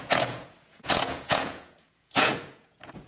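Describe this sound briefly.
Hand ratchet with a long extension clicking in runs of quick strokes as it drives a tow mirror's mounting bolts back in, in several bursts with short pauses between them.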